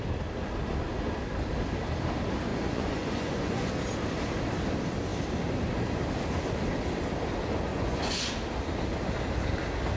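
Freight train passing, its wheels clacking over the rails, with two trailing Norfolk Southern diesel locomotives running. The sound stays loud and steady, with a brief high-pitched burst about eight seconds in.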